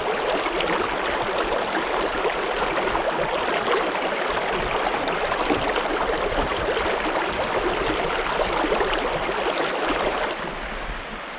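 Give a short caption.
Shallow mountain creek flowing over stones: a steady rush and babble of water.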